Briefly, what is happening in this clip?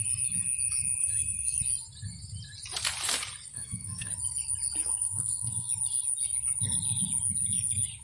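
Open-air ambience: a steady high-pitched insect buzz with scattered bird chirps and a low rumble of wind on the microphone. A few sharp clicks break in.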